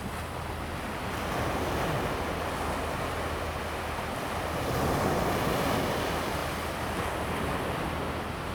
Tamsui District, New Taipei City - Sound of the waves
On the beach, Sound of the waves
Zoom H2n MS+XY
New Taipei City, Taiwan, 5 January 2017